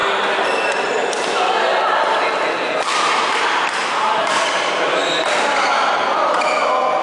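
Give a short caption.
Badminton rally in a large echoing sports hall: rackets striking the shuttlecock in sharp repeated hits, mixed with short high squeaks of shoes on the wooden court floor.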